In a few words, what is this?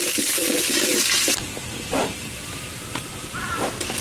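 frying food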